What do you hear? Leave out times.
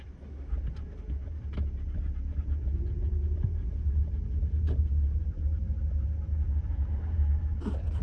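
Steady low rumble of a car driving at highway speed, heard from inside the cabin.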